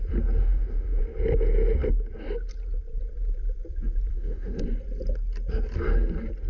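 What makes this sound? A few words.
underwater water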